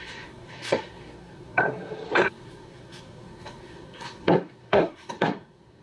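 Cookware being handled: dishes and pans clinking and knocking, with a brief ringing clatter about one and a half seconds in and three sharp, loud knocks in quick succession near the end.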